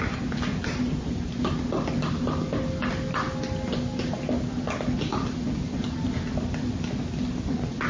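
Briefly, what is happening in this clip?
Cake batter being mixed by hand in a plastic bowl.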